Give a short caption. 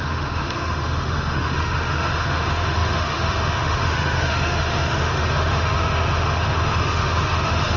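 Kubota L3350 tractor's diesel engine idling steadily.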